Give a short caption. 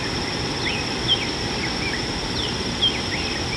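Birds calling.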